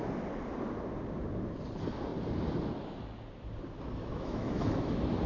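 Sea waves breaking and washing up the shore, the surf swelling about one and a half seconds in and again near the end, with wind buffeting the microphone.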